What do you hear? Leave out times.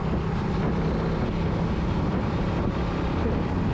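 Motorcycle engine running steadily at cruising speed, with wind rushing over the microphone.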